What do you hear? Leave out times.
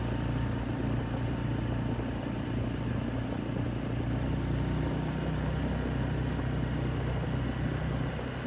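ATV engine running steadily under way on a gravel road.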